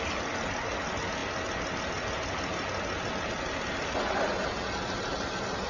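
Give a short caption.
The Jeep Wrangler's 3.6-litre V6 idling steadily as it warms up after a radiator refill, run with the radiator cap off to purge air bubbles from the cooling system.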